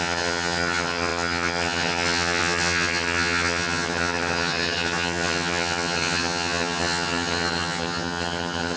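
Model train running along the layout's track: a steady mechanical rumble and rattle from the locomotive and cars rolling, fading slightly near the end as the train moves off.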